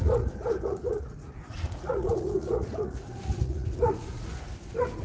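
Puppies whimpering and yipping: a quick run of short whines, then a longer wavering whine, then a couple of single yelps, over a low rumble. A low thump right at the start is the loudest sound.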